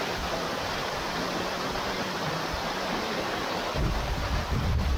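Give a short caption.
A tall waterfall's heavy flow crashing onto rocks, a steady, dense rush of falling water and spray.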